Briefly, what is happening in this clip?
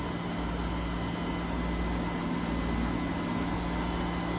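Underground metro train standing at the platform behind closed screen doors: a steady hum and hiss of its running equipment.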